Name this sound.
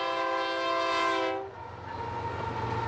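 train horn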